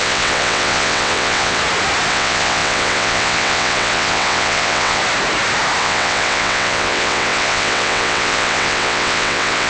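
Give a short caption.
Loud, steady rush of wind and propeller noise on the microphone of an action camera carried aboard a Mini Talon RC plane in flight.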